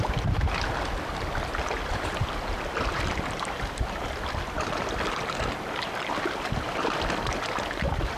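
Small sea waves lapping and splashing against a wooden jetty, a steady wash scattered with little splashes. Low gusts of wind buffet the microphone, just after the start and again near the end.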